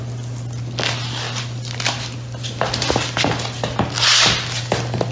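Puppy feet pattering on a wooden floor, scattered light claw clicks and ticks, with a brief rustle about four seconds in, over a low steady hum.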